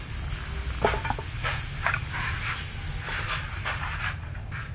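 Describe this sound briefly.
Handling noise.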